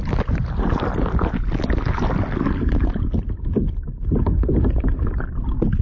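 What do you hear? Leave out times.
Boat moving through the sea: loud, irregular rushing and splashing of water against the hull, with heavy low rumble.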